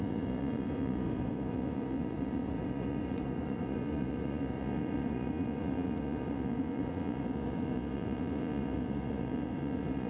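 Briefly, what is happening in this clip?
Airbus A320 jet engines and airflow heard from inside the cabin during the climb after takeoff: a steady drone with a strong low hum and several steady whining tones above it.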